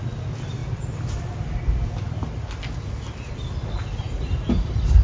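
Footsteps on wooden porch steps: a few knocks in the last couple of seconds, over faint outdoor ambience with birds calling.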